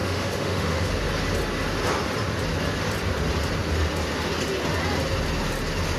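Steady, loud rumbling noise with a strong deep low rumble underneath, running on without pauses.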